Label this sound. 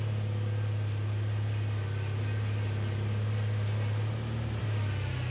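tractor engine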